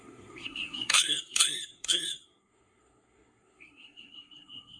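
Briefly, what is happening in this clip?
Indian ringneck parakeet calling: short, sharp chirps that sweep up and down in pitch.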